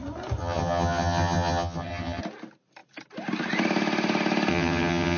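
Electric domestic sewing machine stitching through fabric: a short run whose pitch rises as it speeds up, stopping about one and a half seconds in, then after a brief pause it starts again, climbs quickly and runs steadily at speed.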